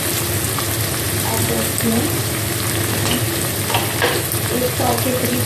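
Goat meat frying in hot oil in a metal wok, a steady sizzling hiss. A few sharp clicks cut through it, the loudest a little after three and a half seconds in.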